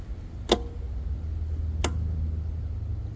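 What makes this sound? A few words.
brake lever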